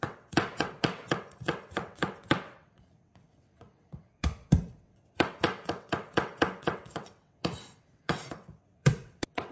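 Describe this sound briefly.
Chef's knife chopping on a bamboo cutting board, mincing garlic and slicing ginger.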